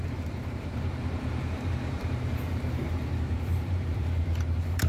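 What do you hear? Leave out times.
Fire truck's diesel engine idling steadily, a low even hum. A few short sharp knocks stand out over it.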